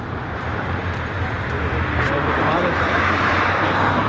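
A motor vehicle approaching along the street, its road noise swelling steadily louder, over a low steady hum.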